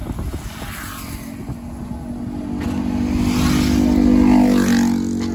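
A motorcycle overtaking: its engine grows louder to a peak about four seconds in, then drops in pitch as it goes past. Wind buffets the microphone at the start.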